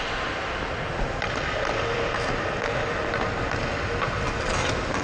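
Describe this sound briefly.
Ice hockey skates scraping and gliding on rink ice, with frequent sharp clicks and knocks of a hockey stick handling pucks.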